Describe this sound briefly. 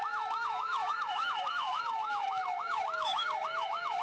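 Several emergency-vehicle sirens sounding at once and continuously.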